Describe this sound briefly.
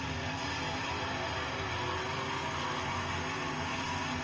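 Dirt-track Super Late Model race cars running at racing speed, their V8 engines making a steady, dense drone with tones that waver up and down as the cars go around the track.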